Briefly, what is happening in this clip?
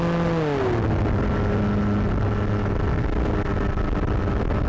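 Electric motor and propeller of an FPV RC plane, heard from on board over heavy wind noise, with a steady droning pitch that follows the throttle.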